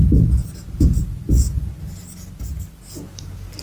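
Marker pen writing on a whiteboard: a run of short scratchy strokes as a line of words is written, most of them in the first two seconds and fainter ones after.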